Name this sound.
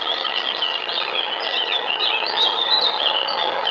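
birds, train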